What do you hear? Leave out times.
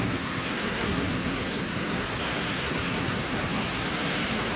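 Heavy storm surf breaking over rock ledges and churning as foam, a dense steady wash of water noise with wind buffeting the microphone.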